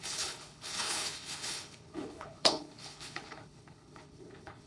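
Clear plastic bag rustling as a vacuum pump is unwrapped, then a single sharp knock about two seconds in as the pump is set down on the table, followed by a few faint clicks.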